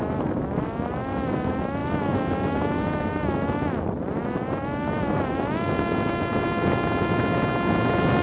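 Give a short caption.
Parrot Disco fixed-wing drone's electric motor and pusher propeller whining at high throttle in fast low-level flight, over wind rushing past the aircraft.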